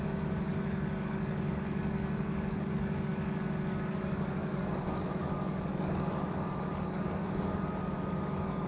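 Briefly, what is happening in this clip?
DJI F550 hexacopter's six brushless motors and propellers humming steadily in flight, heard from a camera mounted on the frame. A strong low drone carries higher tones that drift slightly in pitch as the motor speeds change.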